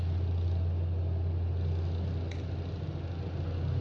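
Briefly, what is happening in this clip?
A steady low mechanical hum runs throughout.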